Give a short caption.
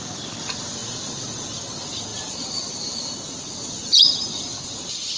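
Plum-headed parakeet calling while perched.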